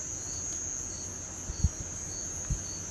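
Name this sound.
cricket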